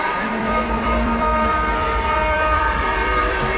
Mons, Belgium - K8strax race - Kallah girl scouts
Because it's us and we are proud to be like that ! Every year, scouts make a very big race, using cuistax. It's a 4 wheels bicycle, with two drivers. The race was located in the past in the city of Court-St-Etienne ; now it's in Mons city. The recording begins with horns. After, 2:45 mn, the Kallah guides (understand the river Kallah girl scouts) shout and sing before the race. I travel along them. Everybody is very excited to be here. The race is called k8strax. Its a codename for thighs + hunt down.